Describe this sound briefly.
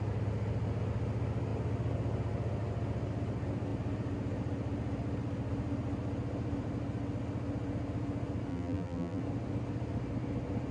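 2014 Cummins 2500 kW diesel generator set starting up: the engine catches almost at once and rises quickly to a loud, heavy run.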